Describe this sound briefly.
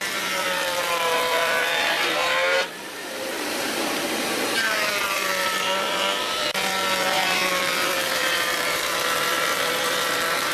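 Thickness planer cutting boards, a loud continuous whine mixed with the noise of chips being cut. The machine's pitch sags and recovers several times, as the cutterhead bogs down under each cut.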